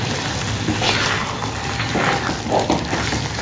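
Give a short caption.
A spatula stirring chunks of chicken in thick masala gravy in a non-stick pan.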